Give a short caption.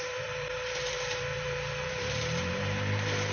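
Stick-welding arc crackling and hissing as an electrode welds locking pliers onto an electric motor's shaft.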